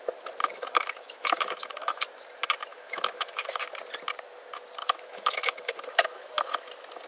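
Scissors snipping into a sewn fabric seam allowance, a quick irregular run of faint snips, as the curves are clipped and notched.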